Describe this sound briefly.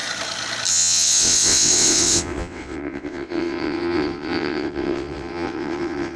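Boat engines running steadily.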